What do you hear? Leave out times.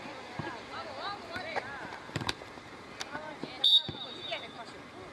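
Players' voices calling across an open football pitch, with a few dull thuds of the ball being kicked.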